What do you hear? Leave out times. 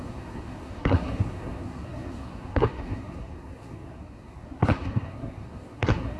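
Aerial firework shells bursting overhead.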